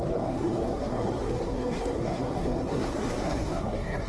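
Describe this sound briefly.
Steady low rumbling noise of riding down the street: wind buffeting the microphone, mixed with skateboard wheels rolling on asphalt.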